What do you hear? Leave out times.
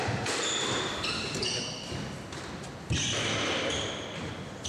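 Squash rally.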